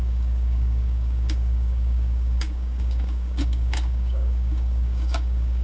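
A steady low electrical hum runs under a handful of sharp, separate clicks, which fit a plastic toy zord being handled and set down. The hum dips briefly in the middle.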